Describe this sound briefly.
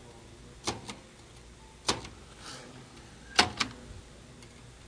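Keys of a portable manual typewriter struck one at a time.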